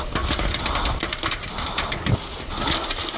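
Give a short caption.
Mountain bike descending a rough dirt singletrack at speed: tyres crunching over dirt and stones, with the bike rattling in a dense, continuous run of clicks and knocks.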